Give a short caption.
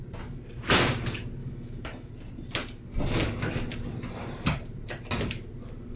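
Scattered knocks, clatters and rustling as a person handles objects on a cluttered desk, with a steady low hum from a security camera's microphone beneath.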